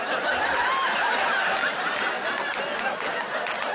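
Theatre audience laughing, swelling about half a second in.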